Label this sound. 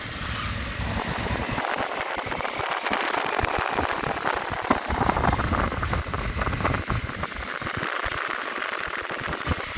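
motorcycle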